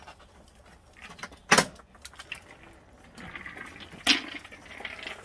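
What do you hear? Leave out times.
Plastic retaining clips of a Honda tailgate's interior trim panel snapping loose as the panel is pried off with a plastic trim tool.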